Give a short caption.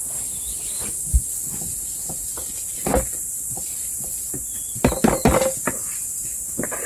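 Metal ladle stirring and scooping thick fruit pulp in the bowls and pot, with many small scrapes and a handful of sharp clinks of the ladle against the pot rim.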